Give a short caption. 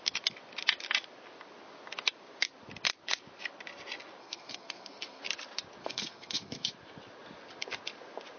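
A small screwdriver scraping and picking packed plant debris out of a chainsaw's brake band and clutch area, making irregular metallic scratches and clicks. The debris is jamming the brake.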